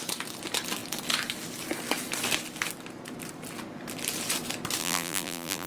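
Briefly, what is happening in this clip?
Plastic shrink-wrap being torn and peeled off a CD case, with irregular crinkling and crackling that goes on all through, in sharper bursts here and there.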